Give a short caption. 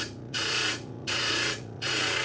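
Disc sander motor running with a steady hum while the steel tips of over-long screws are ground down against the sanding disc. There are four short grinding passes.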